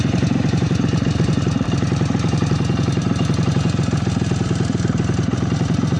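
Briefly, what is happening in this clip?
1973 CZ 125 Sport's single-cylinder two-stroke engine idling steadily.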